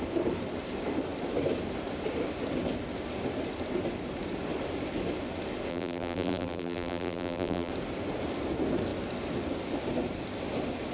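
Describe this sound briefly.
Inside a KiHa 47 diesel railcar running along the line: a steady rumble of engine and wheels on the rails.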